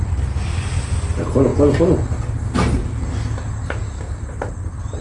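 A steady low hum with a brief spoken murmur about one and a half seconds in, then a few light sharp clicks or taps spaced about a second apart.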